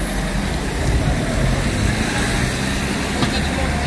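Road traffic: a steady low rumble of vehicles moving along the street, with general street noise over it.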